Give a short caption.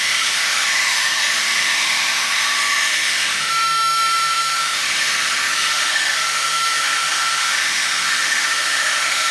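IMER Masonry 750 masonry saw running, its big blade spinning with a steady high whine over a low motor hum.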